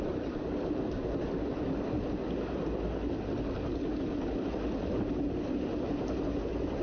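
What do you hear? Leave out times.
Steady rumble of a moving passenger train's steel wheels on the rails, picked up from the open rear platform of the last car, a 1928 Pullman private car. It keeps an even level throughout, with no horn or braking.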